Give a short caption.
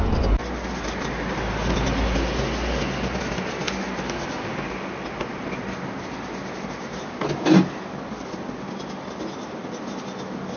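Paintbrush bristles rubbing softly on wood as stain is brushed onto wooden hand-plane parts.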